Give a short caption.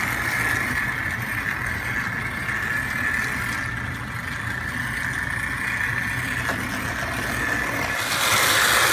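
Model train running on the layout: the electric motor of a model steam locomotive whirring steadily, with wheels rumbling over the track. It swells louder several times as the train passes close.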